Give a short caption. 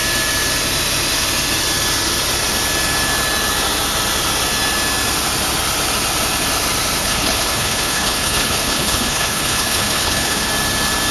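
Helicopter turbine engine and rotors running steadily in flight, heard from inside the cabin: a constant whine over a dense, even rush of engine and rotor noise.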